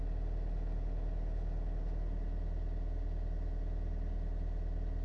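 Mini excavator's diesel engine running steadily at an even speed.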